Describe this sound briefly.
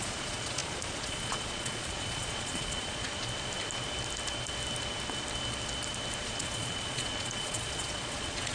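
Kitten licking the metal nozzle of a cage water bottle: faint, quick, irregular ticks over a steady hiss and a thin high whine.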